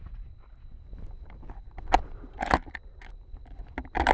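Short crackling and crunching handling noises, with sharper clicks about two seconds in, again a little later, and a cluster near the end.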